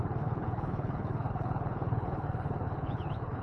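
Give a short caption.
Motorcycle engine running at a steady cruise while riding, heard close up from the bike the camera is mounted on, with an even rush of road and wind noise.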